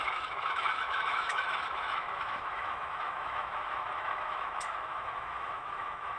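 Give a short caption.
The onboard sound decoder of a Rapido N scale CN Dash 8-40CM model locomotive plays its diesel engine startup sequence through the model's tiny speaker.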